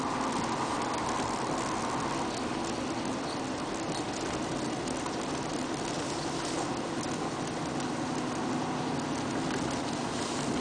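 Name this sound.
vehicle engine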